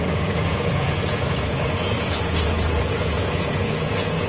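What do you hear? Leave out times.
Hands scooping and rolling minced mutton paste into kofta balls.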